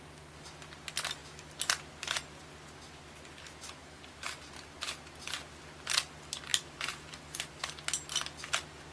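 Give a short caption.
Plastic Rubik's Cube being solved by hand: its layers are turned in quick irregular runs of sharp clicks and clacks, with short pauses between runs.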